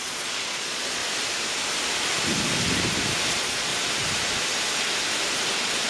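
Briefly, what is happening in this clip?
Pressure-washer wand spraying a jet of water and detergent against a semi-trailer's rear doors.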